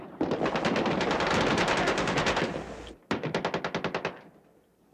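Submachine-gun fire: a long burst of rapid shots lasting nearly three seconds, then after a brief gap a shorter burst of about ten shots a second, then a single shot near the end.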